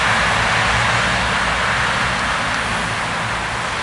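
Steady, low hum of distant road traffic.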